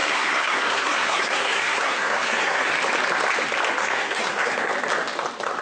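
A small group of spectators clapping, the applause dying down near the end.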